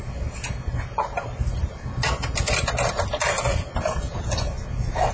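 Light irregular clicks and taps of a thin aluminium soda-can sheet and plastic die-cutting plates being handled and set down on a tabletop, a few at first and then a quick cluster in the middle, over a low steady hum.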